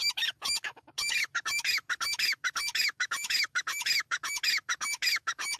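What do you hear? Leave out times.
Grey francolin (teetar) calling.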